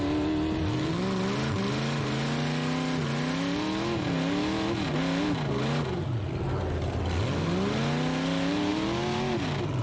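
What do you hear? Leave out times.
Demolition derby truck's engine, heard from inside the cab, revving up and dropping back over and over as the driver drives the truck back and forth. A few sharp metal knocks come through along the way.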